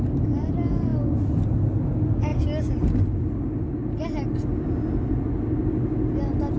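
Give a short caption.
Steady low rumble of a car heard from inside its cabin, with faint voices in the background.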